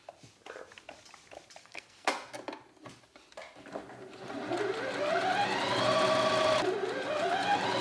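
Elna 450 sewing machine stitching through fabric in two runs: its motor whine rises in pitch as it speeds up, holds steady, cuts off, then runs up again and winds down near the end. A few light clicks and taps come before the machine starts.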